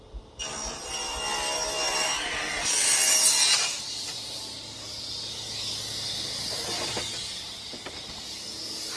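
Cabinet table saw cutting a sheet of plywood as it is pushed through the blade, loudest about two and a half to three and a half seconds in, then running on more quietly while the sheet slides across the table.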